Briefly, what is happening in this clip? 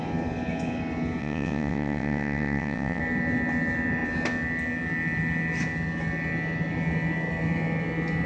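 Airliner cabin noise: a steady drone of jet engines and rushing airflow heard from inside the cabin, with a few steady humming tones over it.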